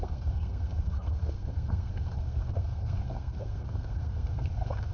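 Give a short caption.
Water lapping against a bass boat's hull with a low steady rumble, and scattered small splashes and knocks as a bass is lifted aboard and handled on the deck.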